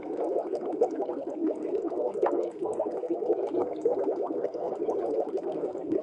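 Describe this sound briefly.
Aquarium water bubbling steadily, a dense crackle of small bubbles.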